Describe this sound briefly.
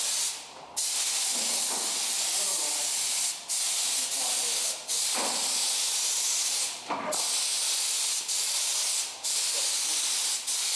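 Compressed-air gravity-feed spray gun hissing as paint is sprayed onto a vehicle body in long passes.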